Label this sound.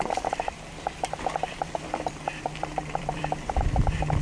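bicycle tyres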